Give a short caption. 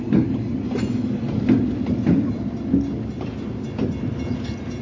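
Train cars rolling past, with steady rumbling and rapid wheel clicks over the rail joints.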